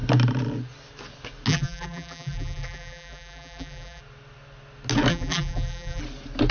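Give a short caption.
Cardstock being slid into place on a plastic sliding-blade paper trimmer: a few sharp clicks and rustles as the card is positioned and the cutting rail is lowered.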